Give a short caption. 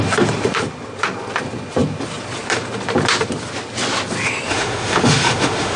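Scattered clicks and knocks of gloved hands handling and wiping down a small outboard motor with a rag, the motor not running.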